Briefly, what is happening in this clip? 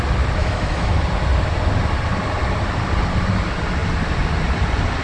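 Adelaide Metro 4000-class electric multiple-unit train pulling out and running past along the platform. A steady low rumble of motors and wheels grows louder as the cars go by, with a few brief high-pitched bursts.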